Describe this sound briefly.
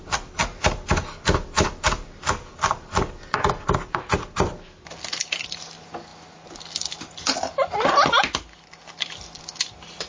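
Chef's knife chopping a large green onion on a wooden cutting board.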